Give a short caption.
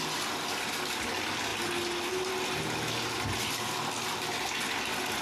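Bathtub faucet running steadily into the tub during a puppy's rinse.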